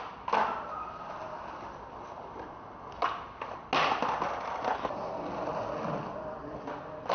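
Skateboard rolling, with about five sharp clacks of the board striking the ground as tricks are popped and landed. The loudest comes a little after three and a half seconds in.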